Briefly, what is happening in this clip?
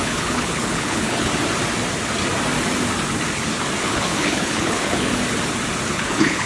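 Air-resistance rowing machine's fan flywheel making a steady rushing whoosh as it is rowed hard.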